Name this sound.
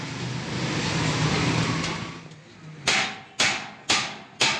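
hammer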